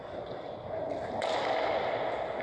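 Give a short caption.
Pickup ice hockey play: skates scraping and carving on the ice, with a run of sharp clacks of sticks and puck.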